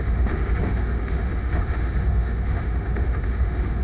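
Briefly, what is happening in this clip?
IMT 539 tractor's three-cylinder diesel engine running steadily while pulling a harrow over sown wheat.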